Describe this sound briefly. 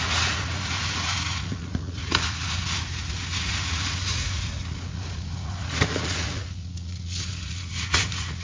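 Soapy, paste-loaded sponges being squeezed and worked during a rinse: wet crackling and crinkling of foam, with a few sharp snaps, over a steady low hum.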